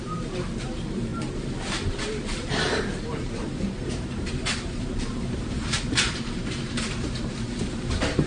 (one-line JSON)
{"title": "mettmann, straßenverkehrsamt", "date": "2008-04-19 10:51:00", "description": "im straßenverkehrsamt, vormittags\nproject: : resonanzen - neanderland - social ambiences/ listen to the people - in & outdoor nearfield recordings", "latitude": "51.25", "longitude": "6.97", "altitude": "149", "timezone": "Europe/Berlin"}